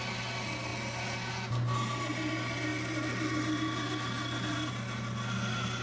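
Bandsaw running and cutting through oak plywood: a steady motor hum with the hiss of the blade in the wood.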